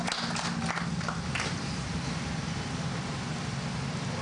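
A few last claps of applause in the first second, then a steady low engine hum, as of a vehicle idling.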